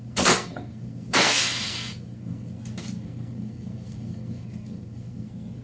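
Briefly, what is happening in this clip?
Pneumatic rivet gun setting pop rivets into a snowmobile rack: a series of sharp snaps.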